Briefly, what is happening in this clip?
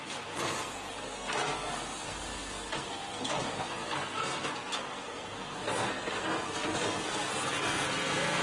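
Mack LR side-loading garbage truck's diesel engine running as its automated arm grabs, lifts and tips the polybins into the hopper, with sharp bangs of the cans against the arm and hopper and a deeper engine swell during the lift.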